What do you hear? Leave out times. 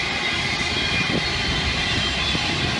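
Norfolk Southern intermodal freight train passing, its locomotives giving way to flatcars loaded with trailers and containers rolling by on the rails with steady, continuous wheel-and-rail noise.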